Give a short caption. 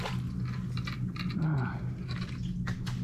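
Splashing at the surface of shallow water as bait is tossed in and fish strike at it, in two short bursts, over a steady low hum.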